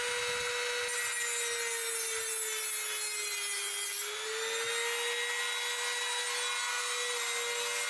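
Handheld rotary tool with a cutting disc running at high speed with a steady whine, grinding through the metal tab joining lithium-ion cells. The pitch sags a little about two and a half seconds in as the disc bears down, then picks up again.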